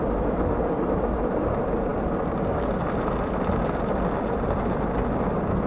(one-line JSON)
{"title": "Washing Car Service", "date": "2011-03-08 13:50:00", "description": "Inside a car being washed! Applied limiter.", "latitude": "41.40", "longitude": "2.13", "altitude": "129", "timezone": "Europe/Madrid"}